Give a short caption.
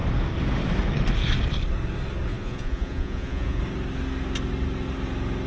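Yanmar-engined speedboat running fast as it comes up onto the plane at about 2700 rpm.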